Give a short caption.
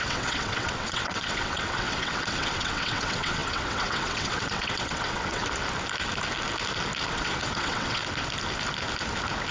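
Underwater ambience recorded by a camera on a kelp-covered seabed: a steady, faint hiss with constant irregular crackling and clicking.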